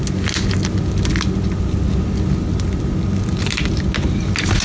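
Epoxied knife handle scales cracking as C-clamps squeeze them together: a few sharp cracks, one about half a second in and a cluster near the end, over a faint steady hum. The cracking is the handle material breaking under the clamp pressure.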